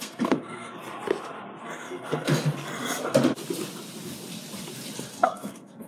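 Cardboard shipping box handled by hand: flaps and packing paper rustling, with a few short knocks and scrapes as the phone box is lifted out.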